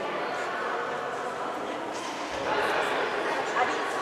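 Many people talking at once in a sports hall: a steady chatter of overlapping voices, with high-pitched girls' voices among them.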